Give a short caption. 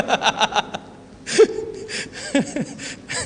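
A man laughing in rapid bursts of short falling pulses, in three bouts with brief pauses between.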